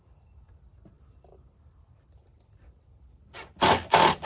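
Cordless drill-driver driving a screw into wooden deck blocking, starting near the end: two short bursts, then a longer steady run that pulls the board tight.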